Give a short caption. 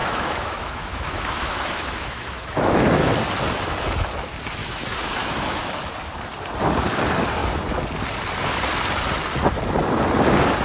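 Wind buffeting the microphone with the hiss and scrape of skis carving over groomed snow.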